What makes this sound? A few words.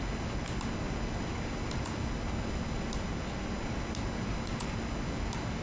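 computer mouse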